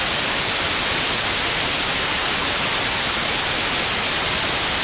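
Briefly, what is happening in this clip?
Untuned analog television static.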